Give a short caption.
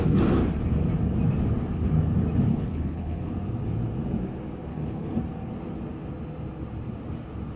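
Interior running noise of a TW6000 light rail car travelling along the track: a steady rumble.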